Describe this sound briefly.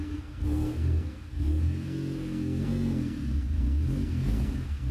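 Mk7 VW Golf GTI's turbocharged 2.0-litre four-cylinder running loud through a Cobra Sport turbo-back exhaust with resonator, idling as it warms up after a cold start.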